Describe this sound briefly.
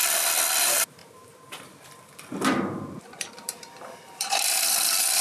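Hand-operated chain hoist ratcheting as it lifts a heavy oak beam.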